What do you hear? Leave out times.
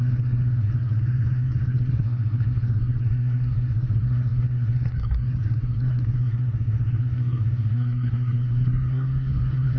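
Snowmobile engine running, heard from a camera mounted on the sled.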